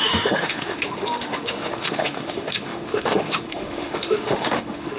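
Close-miked wet chewing and mouth clicks from eating fufu with egusi soup, with soft squelches of the fufu being worked by hand in the soup. The clicks come irregularly, several a second.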